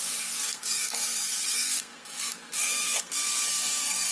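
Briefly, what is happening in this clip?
Metal tools and parts clicking and knocking against an outboard lower unit.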